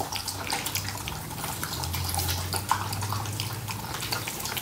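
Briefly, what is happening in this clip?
A cat and a dog eating: quiet, irregular small clicks of chewing and licking, with a few louder clicks now and then.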